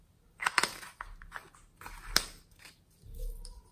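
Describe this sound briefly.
Small plastic containers and lids being opened and handled: irregular clicks, scrapes and rustles.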